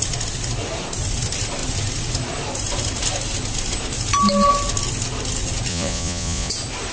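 Automatic colour-dispensing machine running with a low hum, a faint high whine and small clicks and clinks, and a short tone about four seconds in.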